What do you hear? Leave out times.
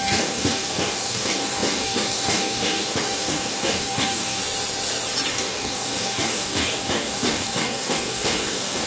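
Metal lathe running with a motorcycle wheel hub mounted on it, a steady mechanical noise.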